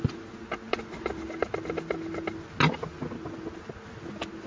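Light clicks and taps of hands handling the plastic housing of a VAS5054A diagnostic interface, with one louder knock nearly three seconds in, over a faint steady hum.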